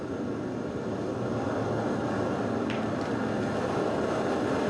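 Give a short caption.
A steady, dense noise drone, train-like or aircraft-like in character, played as the soundscape for a butoh dance piece.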